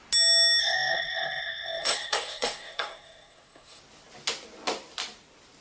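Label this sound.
crow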